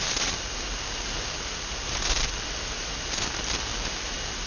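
Loud steady hiss with a low hum beneath it: the noise floor of a noisy voice-over microphone. A few brighter hissy puffs, each about half a second long, come at the start, a little over two seconds in and again around three and a half seconds.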